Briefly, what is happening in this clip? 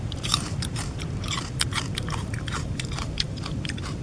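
A person chewing and biting raw fish and seaweed close to the microphone.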